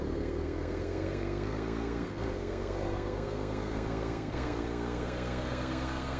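Sport quad's engine under way, rising in pitch as it accelerates, with two upshifts about two and four seconds in, then holding steady before a quick rev near the end.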